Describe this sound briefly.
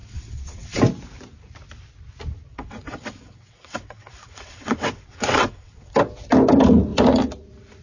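Irregular knocks and thuds, some single and some in quick clusters.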